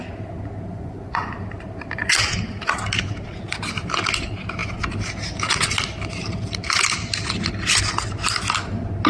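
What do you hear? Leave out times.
Small paperboard cosmetics box being handled and opened: a few sharp taps and clicks.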